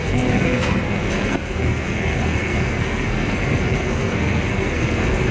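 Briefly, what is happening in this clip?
Light goods truck on the move.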